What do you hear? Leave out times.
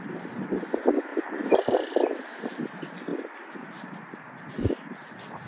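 A tracking dog sniffing hard along the grass.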